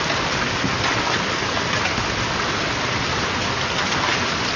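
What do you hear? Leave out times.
Rainwater runoff rushing down a small gully as a steady hiss, with scattered scrapes and knocks of a hoe digging into wet soil and stones.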